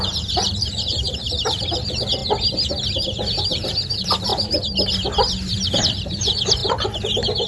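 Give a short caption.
A brood of week-old chicks peeping continuously, a dense run of high-pitched chirps.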